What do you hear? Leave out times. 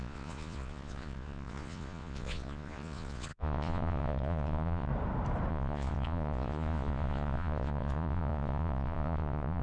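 Open-water ambience heard from a kayak: steady wind and water noise with light scattered ticks of water, over a low steady hum.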